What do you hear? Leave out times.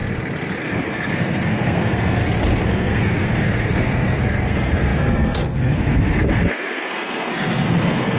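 A truck engine idling with a steady low rumble, broken by several sharp clicks and knocks.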